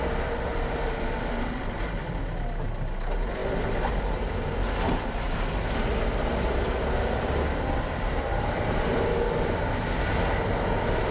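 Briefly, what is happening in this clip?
Car driving slowly over a rough lane, heard from inside the cabin: a steady low rumble of engine and tyres, with a few light knocks from bumps.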